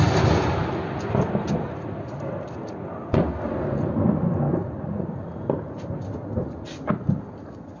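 A loud explosion goes off right at the start and rumbles away over about three seconds, followed by a sharp bang and then several shorter bangs later on: blasts during a drone attack on a military airfield.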